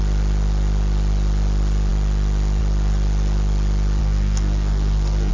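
Steady low electrical hum with a layer of hiss from the recording setup, with a couple of faint short clicks near the end.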